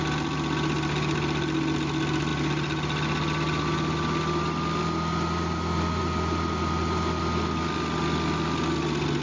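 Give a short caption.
Vermeer 630 stump grinder's air-cooled engine running steadily while its cutter wheel grinds into a stump.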